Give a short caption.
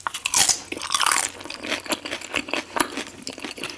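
Crunching and chewing of tortilla chips loaded with nacho toppings.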